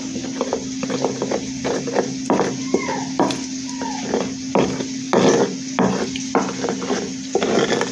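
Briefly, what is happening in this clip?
Stone pestle (tejolote) grinding roasted tomatoes and serrano chiles into salsa in a volcanic-stone molcajete.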